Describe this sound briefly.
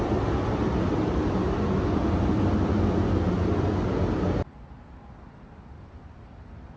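Steady loud rush and low hum of a spray paint booth's ventilation fans.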